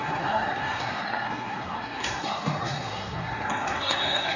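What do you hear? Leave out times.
Volleyball play in a large echoing gym: many players and spectators shouting and calling at once, loudest in two stretches mid-way, with the thuds of the ball being hit and a few short high-pitched squeaks.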